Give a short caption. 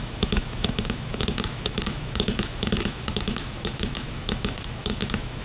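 Long fingernails tapping fast and unevenly on the lenses of a diving mask worn on the face, a dense run of light clicks.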